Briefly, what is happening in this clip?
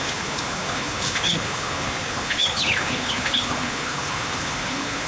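Budgerigars chirping: short, high chirps scattered irregularly over a steady faint hiss.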